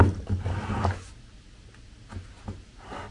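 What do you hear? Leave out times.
Hand rummaging in a fabric tool-bucket organizer: fabric rustling and a few knocks.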